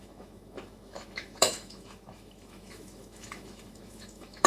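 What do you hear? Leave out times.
Metal cutlery clinking against a ceramic bowl while eating noodles.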